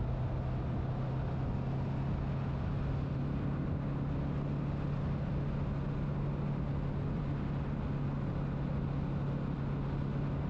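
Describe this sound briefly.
Honda Rebel 500's parallel-twin engine running at a steady cruise in sixth gear, a constant low drone, under the steady rush of wind past the moving motorcycle.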